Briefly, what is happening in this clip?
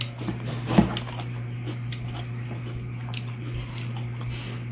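Close-up chewing and crunching of salad greens, cherry tomato and chicken, with a few sharp clicks of a metal fork against the bowl. A steady low hum runs underneath.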